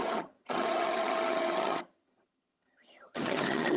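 Cordless drill motor running in two short bursts, then a steady run of about a second and a half, boring into the shed's wooden wall. It stops, and a rustle of movement follows near the end.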